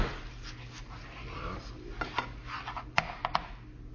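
Utensil knocking and clinking against a cooking pan while a cream sauce is stirred: one loud clank just after the start, then a few sharp clinks in the second half.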